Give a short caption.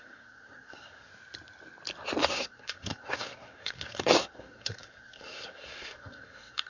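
Close-up eating sounds: a mouthful of rice being chewed, and fingers mixing rice on a steel plate. A few louder, irregular bursts are spread through.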